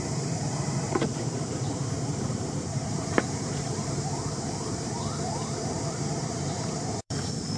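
Steady high-pitched insect chorus, with a faint run of repeated rising chirps in the middle and two small clicks. The sound cuts out for an instant near the end.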